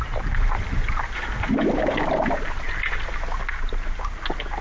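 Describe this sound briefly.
Water heard through a microphone held underwater: muffled gurgling and sloshing over a low rumble, with many small clicks.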